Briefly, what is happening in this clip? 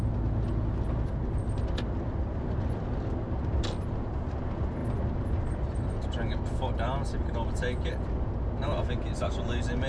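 Steady low engine and road drone inside the cab of a MAN lorry cruising at motorway speed.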